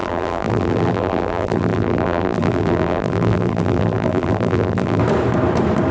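Drums played in an accelerating pattern: single sharp strikes come closer and closer together until they are a quick run of hits, over a steady low drum rumble.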